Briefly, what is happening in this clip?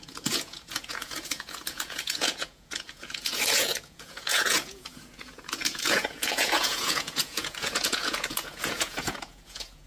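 Paper wrapping being torn open and crumpled by hand as a small gift package is unwrapped, in irregular rustling bursts.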